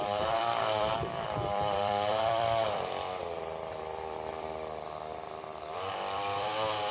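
Motorized weed cutter (brush cutter) engine running loudly, its pitch wavering up and down as it works. It eases off about two and a half seconds in and picks up again about five and a half seconds in.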